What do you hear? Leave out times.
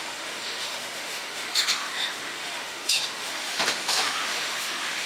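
Kitchen utensils and dishes clinking, a spoon knocking against containers.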